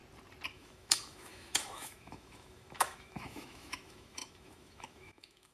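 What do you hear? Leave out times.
A person chewing a mouthful of barbecued meat close to the microphone, with wet mouth clicks and smacks.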